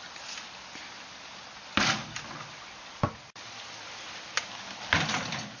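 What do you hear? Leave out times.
A basketball knocking against a portable driveway hoop and bouncing.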